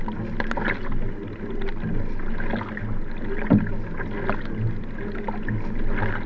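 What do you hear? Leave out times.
Paddle strokes of a Nelo Vanquish 3 sprint racing kayak, the blade catching and splashing on alternate sides in a steady, regular rhythm, with water washing against the boat. Heard from a camera fixed on the kayak's stern.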